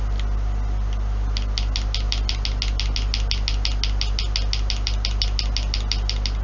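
Rapid, even clicking from a small plastic keyboard part worked in the fingers, about six clicks a second, starting about one and a half seconds in and stopping about two seconds later than five...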